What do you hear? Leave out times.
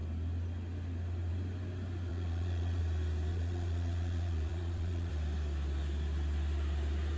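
Heavy diesel truck engines running in a low steady hum.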